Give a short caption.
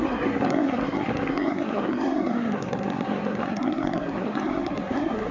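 CH-53 heavy-lift military helicopter flying past.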